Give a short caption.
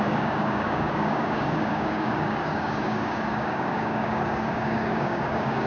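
Steady road traffic noise: a continuous wash of passing vehicles with no single event standing out.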